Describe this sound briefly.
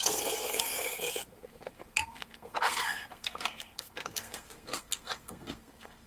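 Close-miked eating sounds from a person eating spicy beef soup and side dishes: chewing, biting and wet mouth noises, with chopsticks and a spoon clicking against a stone pot and plates.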